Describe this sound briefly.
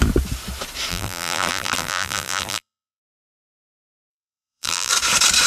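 Handling noise at a car's side mirror: scattered scrapes, clicks and rustles as hands work the mirror glass and a paper picture.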